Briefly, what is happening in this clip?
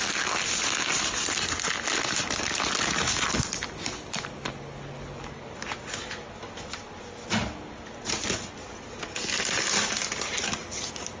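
Cornstarch squeezed and crumbled in a hand and dropped onto a powder pile.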